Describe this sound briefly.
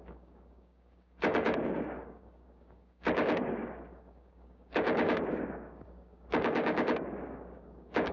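World War II submachine guns being test-fired, the German 9 mm MP40 "Schmeisser".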